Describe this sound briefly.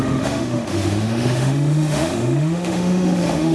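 Off-road competition 4x4's engine running at a steady speed.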